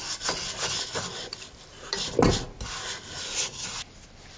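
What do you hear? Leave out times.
Brush tip of a glue applicator can rubbed and scrubbed over the insole inside a leather shoe, in short rough strokes.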